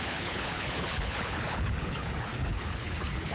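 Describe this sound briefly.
An earthquake-damaged twelve-storey concrete apartment block collapsing: a loud, continuous rumble of falling rubble and debris.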